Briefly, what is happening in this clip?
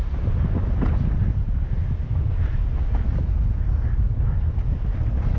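Wind buffeting a GoPro action camera's microphone while a mountain bike runs down a rough trail, with scattered knocks and rattles from the bike over the ground.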